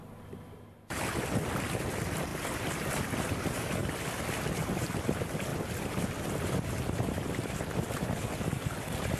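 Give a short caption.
A powerboat's engine hums steadily with a low, even drone.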